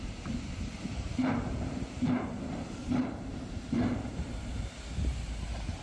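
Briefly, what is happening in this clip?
Steel Bailey bridge deck clanking under a Ford Endeavour SUV's wheels as it drives across.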